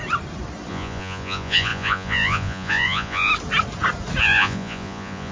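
Pomeranian puppy giving a run of about six high-pitched yips and whimpers over some three seconds, the last the loudest.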